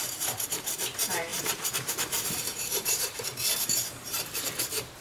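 Metal pizza spatula scraping across a pizza stone as it is pushed under the pizza's base, a rapid run of short rasping scrapes.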